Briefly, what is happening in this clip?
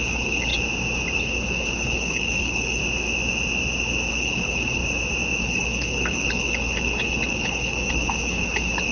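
Crickets trilling in one steady, unbroken high-pitched note, over a low even hiss.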